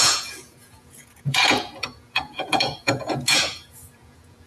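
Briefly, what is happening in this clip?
Steel arbor wrenches clinking and clanking against the table saw's arbor nut and stacked dado head as the nut is tightened: a series of separate metallic knocks, some ringing briefly.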